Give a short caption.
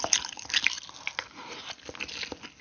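Close-miked eating: biting into and chewing a soy-marinated soft-boiled egg with rice, full of wet mouth sounds and lip smacks.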